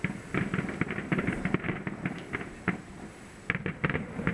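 Aerial fireworks shells bursting in a rapid, irregular string of pops and bangs. The bangs bunch together in the first second and a half and again near the end.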